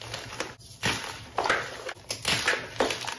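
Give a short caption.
Soft white chalk blocks crushed and crumbled in the hands: dense, irregular crunching and crackling.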